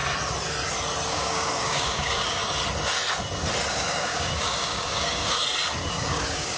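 Wet vac running, sucking water and air out of open heating pipework through its hose: a steady rushing hiss over a motor whine.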